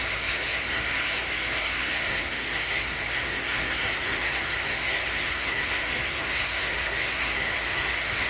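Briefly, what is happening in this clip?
Steady machinery noise of an automated pipe-fitting assembly line running: robot arms, conveyors and a parts feeder working together in a dense, even rattle and whir.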